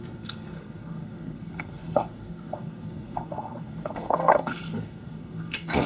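Slurping through a straw from a glass of shaved ice and red syrup (a snow cone drink): wet sucking sounds with small clicks, loudest about four and a half seconds in. A short sound falling in pitch follows near the end.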